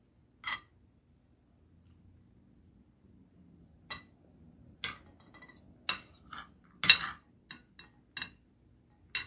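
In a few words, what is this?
cutlery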